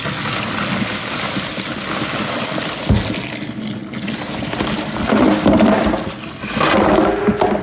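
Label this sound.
water pouring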